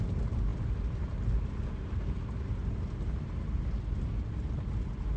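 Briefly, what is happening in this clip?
Steady low rumble of a car driving along a gravel dirt road, tyres and wind noise, with a faint crackle of gravel.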